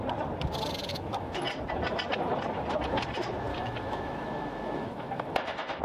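Dense clatter of sharp metal knocks and scrapes from hand tools working on steel tank running gear: track links and a drive sprocket.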